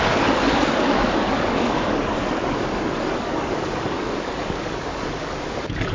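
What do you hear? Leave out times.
Rushing stream or river water: a loud, steady, even rush.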